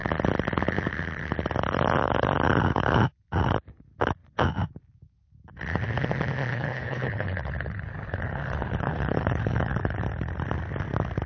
Sound effects > Other
I used the Jez Riley French 'Ecoutic' contact microphone with probe to record the probe moving along the outside of a beanbag.
movement, Contact, Mic, Scratch, friction, scrathing